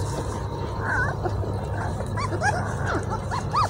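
Young puppies squeaking and whimpering as they jostle to nurse from their mother: many short, high squeaks that rise and fall in pitch, coming thicker toward the end, over a low steady hum.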